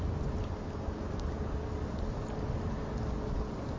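Steady low rumble of wind buffeting the microphone, with a faint steady hum and a few light ticks.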